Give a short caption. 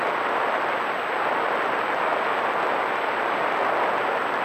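Loud, steady rush of airflow and motor noise picked up by the onboard camera of a small fixed-wing drone in flight.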